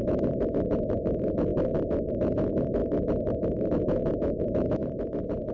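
Large marine diesel main engine running: a loud, dense rumble with an even, rapid ticking about five or six times a second.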